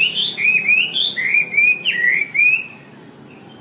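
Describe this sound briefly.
Chinese hwamei (Garrulax canorus) singing.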